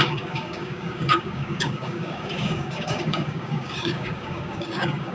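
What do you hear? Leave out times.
A metal spoon scraping and knocking against a stainless steel pan in irregular strokes while stirring grated coconut as it dry-roasts, over a faint steady hum.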